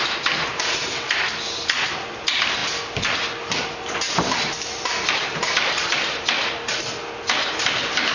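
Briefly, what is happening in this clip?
Canvas stretching machines working in a production shop: a dense, irregular run of rapid mechanical clicks and taps over a faint steady hum.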